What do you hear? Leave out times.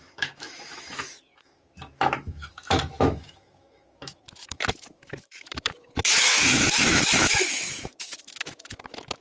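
Handheld angle grinder cutting and grinding a metal barrel door bolt in four separate bursts.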